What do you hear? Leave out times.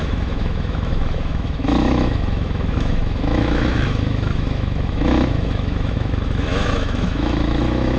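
Off-road engine running close by, its note swelling in several throttle surges, with loose rock clattering and scraping under the tyres.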